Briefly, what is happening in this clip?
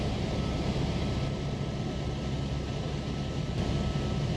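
Steady engine drone of an aircraft heard from on board.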